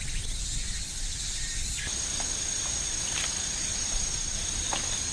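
Insects chirping in a rapid pulsing pattern over a low steady rumble. About a third of the way in the sound changes to one steady high-pitched insect trill, with a few light clicks.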